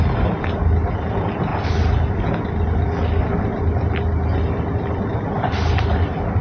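Sailboat's engine running steadily while motoring, a constant low hum with hiss, broken by a few short knocks.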